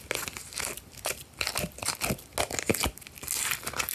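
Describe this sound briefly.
Slime being handled by hand, with plastic slime-tub lids being opened: sticky crackling and popping squishes and plastic clicks, in bursts with short pauses between.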